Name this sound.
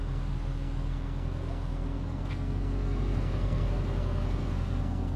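car engine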